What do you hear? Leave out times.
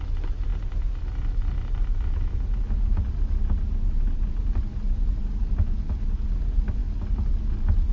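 Steady low rumble of a large ferry's engines and hull vibration, heard from inside a passenger cabin.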